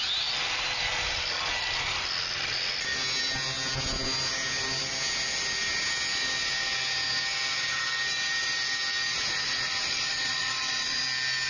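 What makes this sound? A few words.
angle grinder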